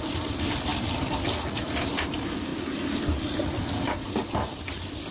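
Tap water running and splashing into a stainless steel sink as an old yellow cucumber is washed under the stream. A few light knocks come in the second half.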